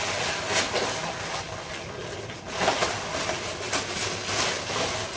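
Plastic protective bag and gift wrapping crinkling and rustling faintly and irregularly as they are handled and pulled open.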